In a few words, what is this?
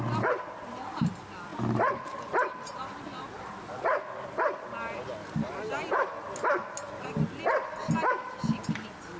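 dog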